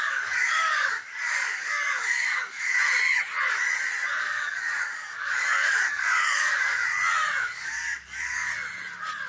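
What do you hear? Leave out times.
Crows cawing without pause, many calls overlapping. These are the alarm and distress calls of crows while a kitten grapples with one of them on the ground.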